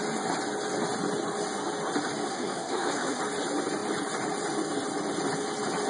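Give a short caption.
Water jet cutter running: a steady loud hiss from the high-pressure jet, with a faint steady hum under it.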